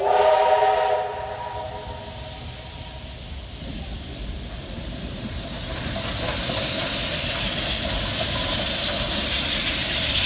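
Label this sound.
train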